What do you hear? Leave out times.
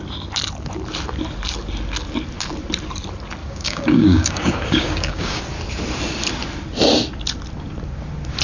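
Close-up eating sounds of two people eating rice and mutton curry by hand: irregular chewing and lip smacks, with fingers mixing rice on steel plates.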